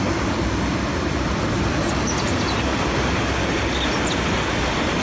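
Shallow stream rushing steadily over rocks and a small cascade, with a few faint bird chirps about one and a half and three and a half seconds in.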